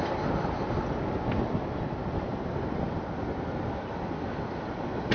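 Steady road and engine noise heard from inside the cab of a moving Ford Ranger pickup towing a caravan. Two sharp clicks come near the end.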